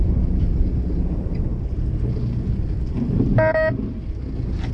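Fishing boat's engine running steadily with wind on the microphone. About three and a half seconds in, the boat's horn gives one short, high blast, the captain's signal to reel up the lines.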